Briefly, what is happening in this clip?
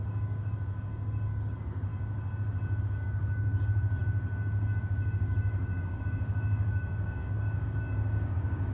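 EMD GP40M diesel locomotive approaching from a distance: a low engine rumble that grows steadily louder, with a thin steady high-pitched whine over it.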